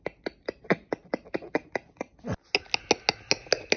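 A sleeping man making a rapid run of clicking mouth noises, about five a second, with a short low falling groan about halfway through.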